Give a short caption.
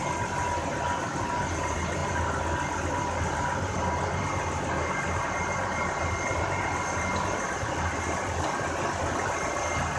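BMW 525i's 3.0-litre straight-six idling steadily with the newly fitted AC compressor engaged and running quietly.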